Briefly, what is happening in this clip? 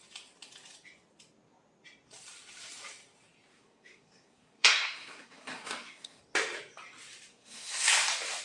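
Plastic wrapping crinkling and rustling as a small package is unwrapped by hand, with a few sharp clicks and knocks of small items being handled.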